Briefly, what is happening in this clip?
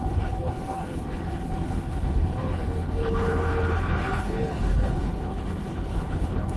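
City road traffic heard from inside a moving vehicle.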